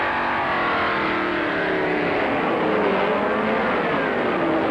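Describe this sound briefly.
A field of sports racing cars accelerating away together from a race start, many engines revving at once with overlapping rising and falling pitches.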